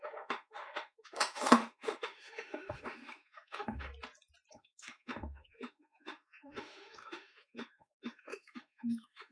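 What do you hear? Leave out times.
A person slurping udon noodles.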